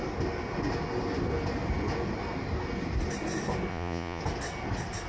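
Keio 1000-series electric train passing close by: a low rumble with irregular clacks and knocks from the wheels over the rail joints, easing slightly as the last car goes by near the end.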